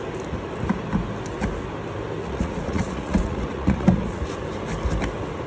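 Cardboard box scratching and rustling as a finger pokes through a hole and kittens paw at the rim, with scattered light clicks and soft knocks over a steady rumbling background.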